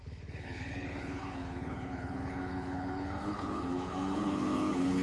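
Motorcycle engine running under throttle, growing louder as the bike approaches and loudest near the end as it comes close.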